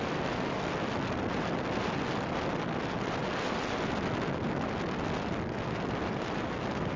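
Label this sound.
wind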